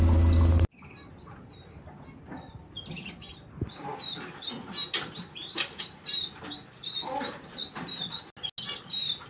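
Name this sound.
canary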